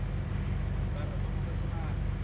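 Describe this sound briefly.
Steady low drone of an idling diesel truck engine, unchanging throughout, with faint voices in the background.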